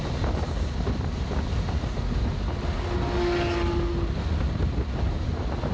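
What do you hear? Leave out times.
BMW M2 Competition's twin-turbo inline-six pulling at speed on a race track, its note climbing slowly in pitch over long stretches, under a heavy low rumble of wind and road noise.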